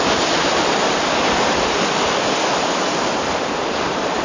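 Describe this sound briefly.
Sea surf washing on a beach: a steady rushing of waves that swells a little now and then.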